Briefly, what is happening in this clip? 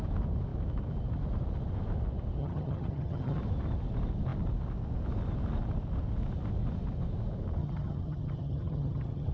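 Wind rushing over the microphone of a camera on a moving vehicle: a steady low rumble without a break.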